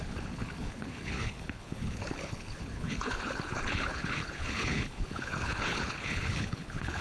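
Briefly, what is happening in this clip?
Kayak paddle strokes: the blades dipping and swishing through calm water.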